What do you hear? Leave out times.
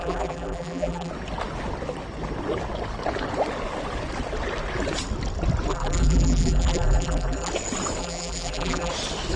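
Water splashing and sloshing in uneven bursts.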